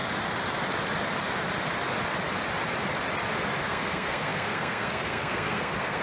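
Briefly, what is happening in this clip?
Rushing water from river rapids and a low waterfall: a steady, even roar.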